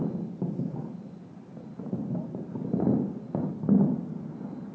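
Aerial fireworks shells bursting some way off: a rapid string of deep booms that rumble like thunder, the loudest about four seconds in.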